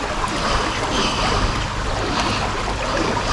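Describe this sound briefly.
Stream water running steadily, with wind rumbling on the microphone. Rustling and a couple of short knocks come from a rope being handled and tied round a tree trunk.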